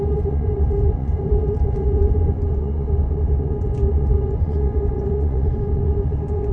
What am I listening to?
Sound effects > Other mechanisms, engines, machines
Bus noises
Coach trip sound of screeching breaks?
Bus, coach, driving, breaks, Screeching, drive